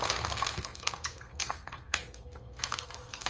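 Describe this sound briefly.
Clear plastic bags of diamond painting drills crinkling as they are handled, with many light clicks.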